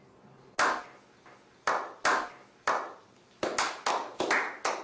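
A slow clap from a small group clapping in unison: single hand claps about a second apart at first, quickening to several claps a second near the end.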